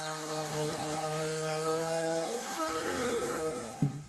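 Table-mounted electric router with a roundover bit running and cutting MDF, its motor pitch wavering and dipping under load over a hiss of cutting. It stops abruptly about four seconds in, ending with a sharp knock.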